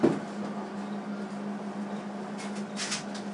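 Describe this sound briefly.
Arc welding spot welds into a 1974 Plymouth Duster's sheet-metal floor pan.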